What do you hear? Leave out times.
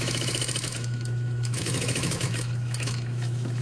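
Industrial lockstitch sewing machine stitching hook-and-loop tape onto mask fabric in several runs broken by short pauses. Its motor keeps up a steady low hum through the pauses.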